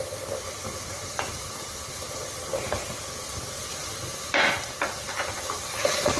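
Chopped vegetables frying in oil with a steady low sizzle as diced capsicum is tipped into the pan. A single sharp knock comes about four and a half seconds in, and a wooden spatula stirs and scrapes the pan near the end.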